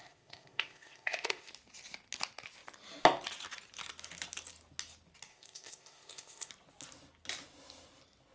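Plastic pill packaging crinkling and rustling, with irregular small clicks, as thermogenic fat-burner pills are taken out by hand.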